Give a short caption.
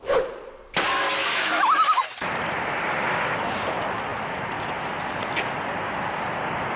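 A sheep bleating.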